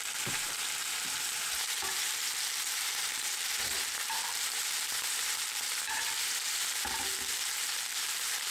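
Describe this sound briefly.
Garlic and diced pancetta frying in olive oil in a cast-iron skillet.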